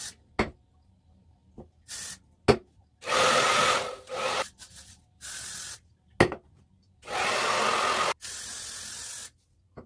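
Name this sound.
hairspray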